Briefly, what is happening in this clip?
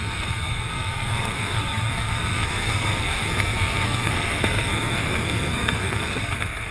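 Steady wind rushing over a helmet camera's microphone during a parachute descent under an open canopy.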